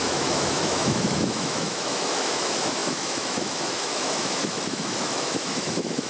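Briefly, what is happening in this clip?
Large waterfall pouring into its plunge pool: a loud, steady rush of falling water.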